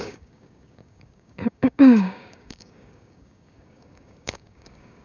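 Hands handling and pulling at a hot roasted rabbit carcass on its stick: a few sharp clicks and soft handling sounds, with a short vocal exclamation falling in pitch about two seconds in, the loudest sound.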